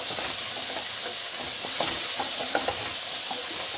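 Diced beans and carrots sizzling in oil in a non-stick wok over a high flame, turned with a wooden spatula that scrapes and knocks against the pan in short, irregular strokes.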